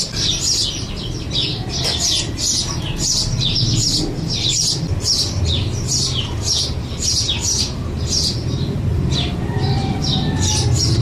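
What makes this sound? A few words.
bird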